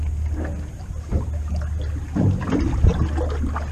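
Steady low rumble of wind on the microphone on an open boat at sea, with faint irregular sounds of water against the hull.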